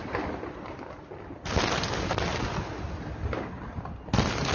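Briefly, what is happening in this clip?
Aerial fireworks bursting one after another in booms and crackles.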